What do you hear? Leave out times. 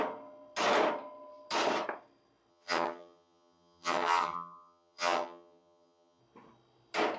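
A big hammer striking the bent steel front spindle of a Craftsman lawn tractor.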